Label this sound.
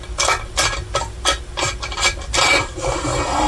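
gun stock removal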